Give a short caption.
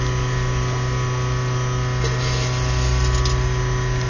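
Steady low electrical hum with several faint steady higher tones over it, and two short hissy swishes late on.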